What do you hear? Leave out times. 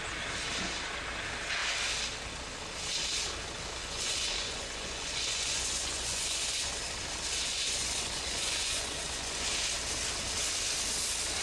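Steam exhaust of 1919 Krauss 0-8-0 tank locomotive No. 92.2271 working a train.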